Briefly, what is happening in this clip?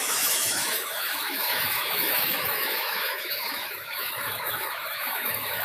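Heavy rain pouring steadily onto a wet dirt road, an even hiss of splashing drops.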